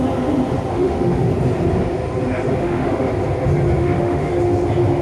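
Detroit People Mover automated car running along its guideway, heard from inside the car: a steady rumble of wheels on rail, with a motor hum that shifts up in pitch about halfway through.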